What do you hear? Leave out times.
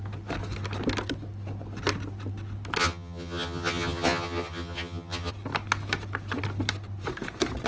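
Brown kraft paper bag crinkling and rustling as a sphynx kitten wriggles and shifts around inside it, in irregular bursts with short pauses between.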